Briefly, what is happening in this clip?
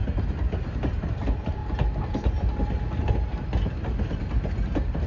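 Passenger coaches rolling past close by, a steady low rumble with a rapid, irregular clicking of wheels over the rail joints.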